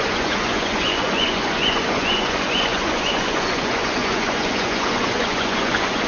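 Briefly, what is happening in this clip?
Steady running-water ambience like a small stream, with faint runs of short high chirps a few times.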